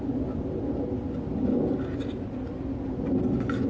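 Light scratching and rubbing as a Kydex holster with a plastic Safariland QLS fork is turned over in the hands, with a few faint ticks.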